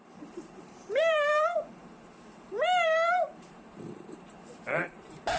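A muzzled small white spitz-type dog gives two long, high-pitched cries about a second and a half apart. Each rises at the start and is then held with a wavering pitch. Shorter, sharper sounds follow near the end.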